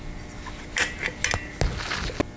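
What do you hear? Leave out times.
Caulk gun clicking as it dispenses silicone caulk.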